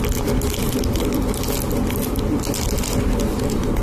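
Small clear plastic bag crinkling in the hands, a run of irregular crackles that thins out near the end.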